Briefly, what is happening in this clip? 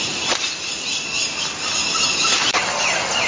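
Outdoor ambience of insects and birds: a steady high-pitched insect buzz, with scattered bird chirps and trills.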